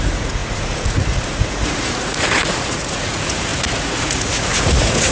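Dry grass tinder burning, with a few scattered crackles and pops over soft rustling.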